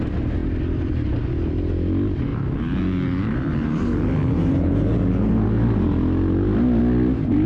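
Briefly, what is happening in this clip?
KTM 450 SX-F's single-cylinder four-stroke engine heard from on the bike, revving up and dropping back over and over as it accelerates, shifts and slows around a motocross track.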